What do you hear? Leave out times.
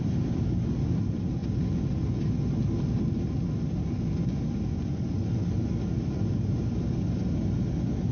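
Boeing 767-400ER's General Electric CF6 turbofan engines at takeoff thrust, heard inside the cabin beside the engine. Steady, deep engine noise with a low hum and the rumble of the takeoff roll.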